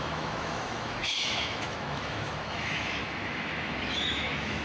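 Steady room noise with a faint low hum, broken about a second in by one short, breathy rush of noise, and a smaller one near the end.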